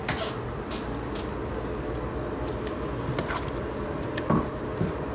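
Soft squishing and light clicks of a ground-beef filling being spooned from a pot and packed into a bell pepper, with one sharper knock about four and a half seconds in.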